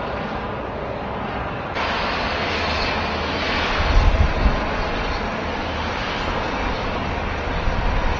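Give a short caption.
Airliner jet engines running with a steady loud noise on the apron.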